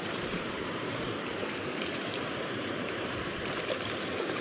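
Small stream's water running with a steady, even rush.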